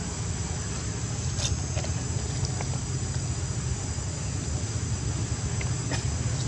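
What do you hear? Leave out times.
Outdoor ambience: a steady high insect drone over a steady low rumble, with a few faint scattered clicks.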